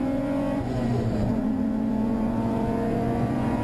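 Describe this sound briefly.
Honda Civic's 1.8-litre four-cylinder engine racing, heard from inside the cabin.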